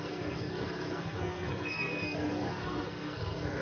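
A multimeter's continuity beeper gives one short high beep about halfway through as its probe is touched to the pins of a phone's display connector, over a steady background hum.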